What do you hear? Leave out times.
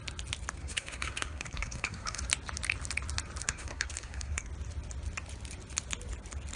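A giant panda chewing and tearing bamboo shoots, with irregular crunching and snapping.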